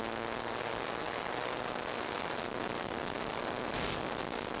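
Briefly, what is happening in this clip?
Model airplane's motor and propeller heard from on board over a steady rush of wind, the motor tone stepping down and up in pitch several times as the throttle changes.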